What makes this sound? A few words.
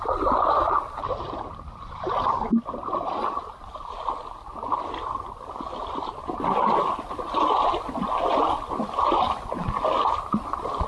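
wading footsteps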